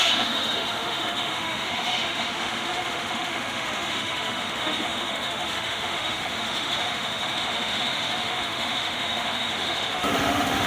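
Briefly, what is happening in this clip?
Homemade engine-driven sawmill running steadily while it saws a teak log lengthwise.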